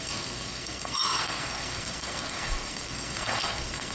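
Leeks sizzling steadily in butter in a frying pan as short-grain rice is poured in for toasting. There is one sharp metallic clink about a second in.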